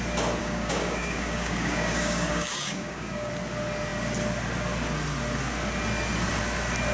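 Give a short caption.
CNC door lock machine running amid workshop machinery.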